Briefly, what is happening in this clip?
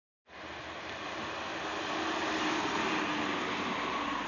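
Intercity coaches and other traffic passing on a highway: engine and tyre noise swells and fades with each pass.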